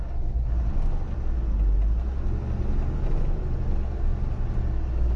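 Truck engine running, with a heavy, steady low rumble.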